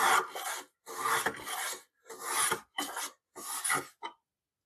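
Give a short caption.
Budget wooden roundover hand plane making about eight quick passes along the edge of a poplar board, its iron cutting shavings on each stroke.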